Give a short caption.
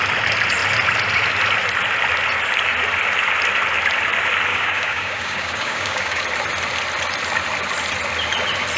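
Steady water noise, shifting abruptly in level and character a few times.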